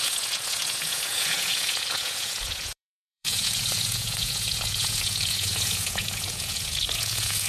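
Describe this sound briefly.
Pieces of rupchanda (pomfret) fish frying in hot mustard oil in a steel karahi: a steady crackling sizzle with scattered clicks.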